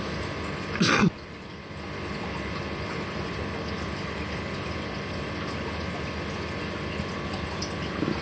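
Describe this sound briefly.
Steady hum and water noise of fish-room aquarium equipment: air-driven sponge filters and pumps running.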